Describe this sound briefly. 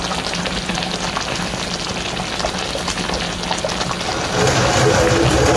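Thick gravy simmering gently in a frying pan over a very low flame, with faint, steady bubbling and small pops.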